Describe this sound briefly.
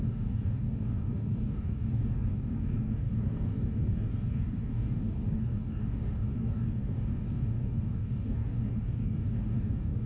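Steady low rumble inside the cabin of an Airbus A350-900, its Rolls-Royce Trent XWB engines running, with no change in level throughout.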